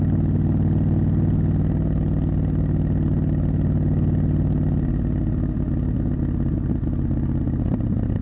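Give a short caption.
Triumph Scrambler 1200 XC's 1200 cc parallel-twin engine running steadily as the motorcycle cruises, heard loud and close from the rider's position.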